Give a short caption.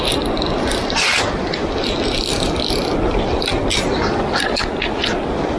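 Orvis fly reel clicking in short, irregular runs over the steady rush of river riffles.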